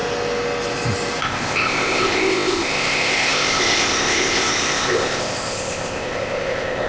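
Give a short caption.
Roughing gouge cutting along a long spindle spinning on a Robust wood lathe: a continuous hiss of wood shaving off, swelling and easing as the tool moves along, over the steady hum of the running lathe.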